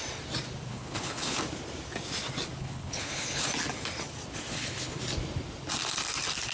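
Paper sticker sheets and plastic packaging rustling and crinkling as they are handled and laid down on a table, with a few light taps; a longer, louder crinkle near the end.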